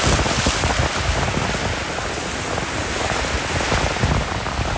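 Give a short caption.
Small waves washing up onto a sandy beach and running back, with wind noise on the microphone.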